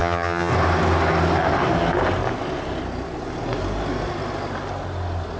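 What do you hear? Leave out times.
Hyundai Terracan SUV's engine running at low speed as it crawls over cobblestone articulation humps, with a steady low hum.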